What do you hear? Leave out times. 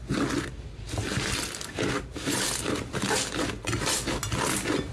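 Fingers pressing and poking a gold jelly slime full of tiny beads, making many small wet clicks and crackles.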